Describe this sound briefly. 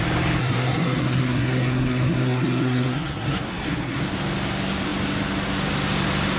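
A farm stock diesel pulling tractor's engine running hard at steady high revs during a sled pull.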